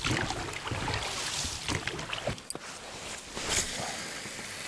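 Oars working an inflatable boat through calm water: soft, irregular splashes and swishes of the strokes, with one sharp knock a little past halfway.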